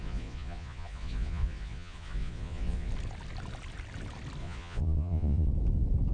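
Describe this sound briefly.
Kayak being paddled on a lake: paddle strokes and water sounds over a low rumble that swells and fades.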